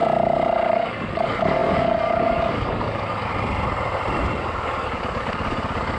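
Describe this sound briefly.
Yamaha dirt bike engine running while riding a trail, with rough wind and riding noise on the microphone and a steady engine note that comes and goes.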